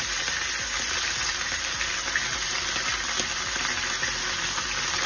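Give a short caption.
Whole blackhead sea bream sizzling steadily as it pan-fries in hot oil, with scattered sharp pops of spattering oil.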